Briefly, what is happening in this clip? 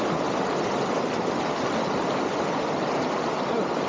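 River water flowing over stones, a steady even rushing.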